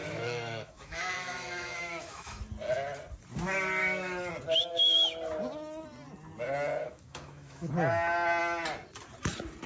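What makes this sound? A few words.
sheep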